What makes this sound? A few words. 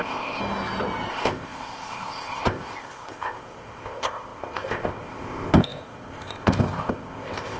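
power tool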